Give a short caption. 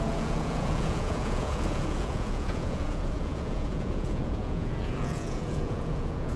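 A 2007 VW GTI's turbocharged 2.0-litre four-cylinder engine heard from inside the cabin while being driven hard. The engine note climbs under acceleration and drops back several times with shifts and lifts, over steady tyre and wind noise.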